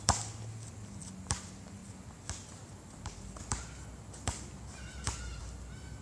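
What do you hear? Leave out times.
A basketball bouncing on a hard outdoor court.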